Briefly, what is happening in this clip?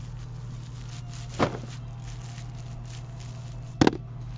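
Clear plastic packaging bag crinkling and rustling as a juicer motor base is pulled out of it.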